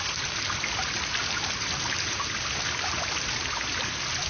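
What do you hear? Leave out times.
Small rock waterfall trickling and splashing steadily into a pond, an even wash of falling water with fine drips.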